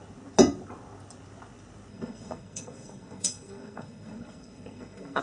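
Metal knife and fork clinking and tapping on a dinner plate while food is cut and picked up. There are a handful of short sharp clicks, the loudest about half a second in.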